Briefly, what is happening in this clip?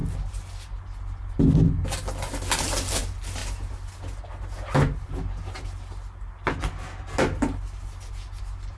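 Cardboard hockey card box and its foil pack being handled and opened by gloved hands: scattered rustling, scraping and light taps over a low hum.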